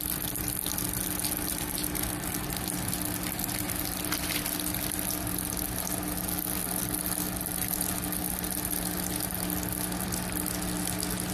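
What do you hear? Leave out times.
A steady low hum with a fainter tone above it over a faint hiss, with a few faint clicks.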